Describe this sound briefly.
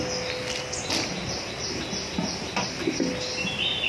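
A few light knocks as potatoes are handled in a bowl for washing.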